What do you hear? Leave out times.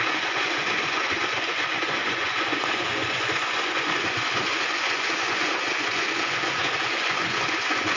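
A water pump's motor running steadily, with no change in pace.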